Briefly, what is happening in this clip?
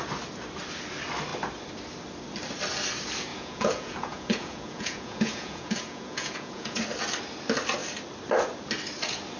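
Wooden spatula scraping and knocking against a plastic mixing bowl as a crumbly buttered biscuit mixture is scooped out into a metal springform pan.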